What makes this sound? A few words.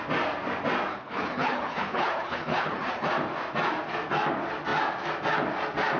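hand saw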